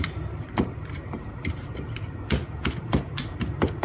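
Irregular light clicks and taps of a hand working dough in a glass bowl, fingers and dough knocking against the glass, with the sharpest knock about two and a half seconds in and a quick run of taps after it.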